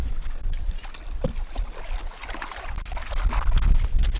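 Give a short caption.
Water splashing and dripping as a landing net is swept through the lake and lifted out to bring in a fish. Underneath, wind rumbles on the microphone and small waves lap the inflatable boat.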